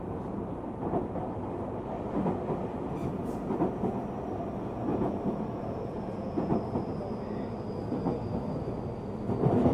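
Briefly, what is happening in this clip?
Tokyu 3000-series electric train running, heard inside the car.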